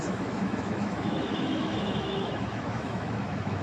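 Steady background hiss and rumble of the room, with a single light tap of chalk on a blackboard near the start.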